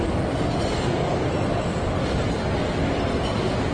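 Steady indoor shopping-mall background noise: a low, even rumble with no distinct events.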